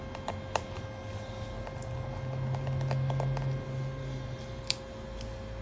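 A few light, scattered clicks and taps as fingers and a small screwdriver handle the opened phone's internals, over a steady low electrical hum.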